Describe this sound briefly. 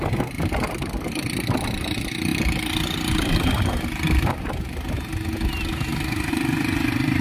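Quad bike (ATV) engines running as several quads drive across sand.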